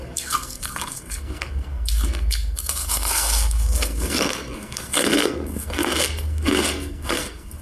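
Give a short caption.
Refrozen shaved ice with pieces of coloured jewelry ice being bitten and chewed: a dense run of sharp, crackly crunches, one after another throughout.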